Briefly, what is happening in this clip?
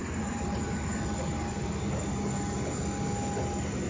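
Steady, loud jet-turbine noise on an airport ramp.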